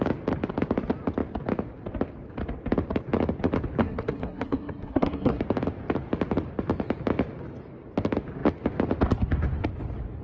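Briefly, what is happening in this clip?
Fireworks display.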